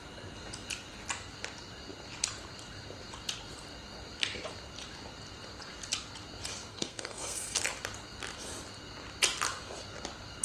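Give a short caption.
Close-miked eating.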